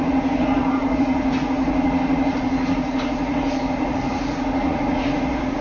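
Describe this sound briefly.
A steady machine hum holding the same pitch throughout.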